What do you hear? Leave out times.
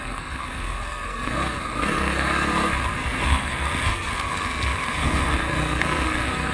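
Dirt bike engine being ridden on a trail.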